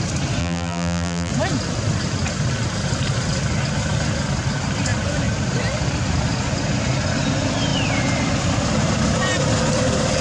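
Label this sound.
vehicle engine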